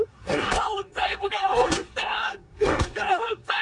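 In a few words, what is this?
whip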